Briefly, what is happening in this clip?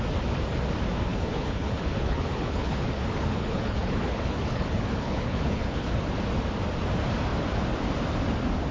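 Loud, steady roar of rushing water.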